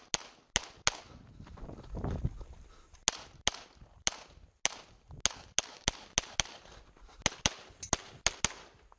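Walther Q5 steel-frame pistol firing rapidly: close to twenty sharp shots, mostly in quick pairs a fraction of a second apart. There is a pause of about two seconds after the first four shots, and then a steady run of pairs to near the end.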